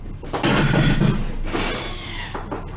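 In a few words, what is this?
blender jug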